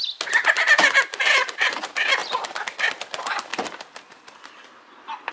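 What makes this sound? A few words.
chicken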